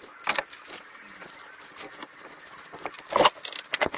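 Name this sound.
scrub brush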